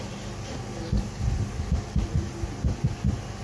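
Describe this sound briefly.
Fingertips tapping and pressing on the face of an LCD TV panel: about a dozen soft, irregular thumps over a faint low hum.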